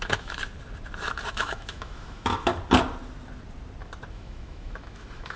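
Scissors snipping open a paper seed packet, with crinkling paper. There is a sharper knock about two and a half seconds in, then only light handling ticks.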